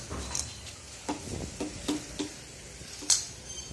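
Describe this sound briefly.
Light plastic ball and toy cricket bat knocking on a tiled floor.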